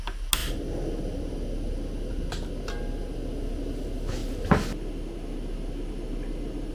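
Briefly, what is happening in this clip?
Portable butane cartridge stove's burner running with a steady low rushing hiss.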